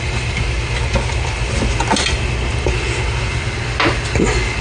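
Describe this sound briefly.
Scattered clicks and light knocks of hands working the motor and its wire clips inside a central vacuum canister, about six in all.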